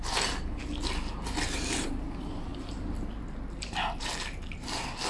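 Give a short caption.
A man eating from a bowl with chopsticks: irregular chewing and slurping of stewed chicken, potato and rice.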